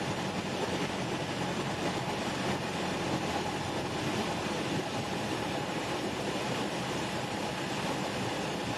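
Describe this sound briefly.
Cessna 172's piston engine and propeller running steadily on final approach to landing, a dense continuous drone heard inside the cabin.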